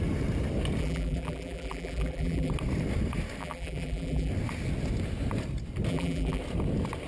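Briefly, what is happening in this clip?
Mountain bike descending a dirt singletrack: a steady rumble of tyres on dirt and wind on the microphone, rising and falling with speed, with frequent sharp clicks and rattles from the bike over rough ground.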